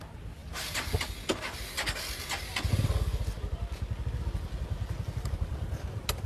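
A motorcycle engine comes in about three seconds in and runs steadily with a low, even pulsing. Before it there are scattered clicks and rustling.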